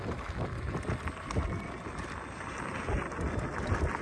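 Wind buffeting the microphone over the crunch and rattle of an electric unicycle's tyre rolling fast over a gravel track, with a steady low rumble and many small irregular clicks.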